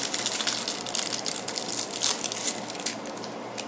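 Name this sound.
plastic wrapper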